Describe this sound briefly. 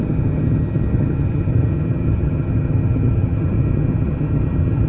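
Boeing 737-800 CFM56-7B turbofan engine heard from inside the cabin at a window seat beside the engine, climbing just after takeoff.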